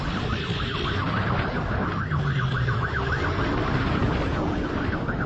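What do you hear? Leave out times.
Motorcycle at speed, its engine revving up and down under heavy wind rush on the camera.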